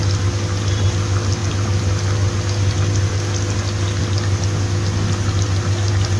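Stingray fish curry simmering gently in the pan: faint bubbling with scattered tiny pops over a steady low hum.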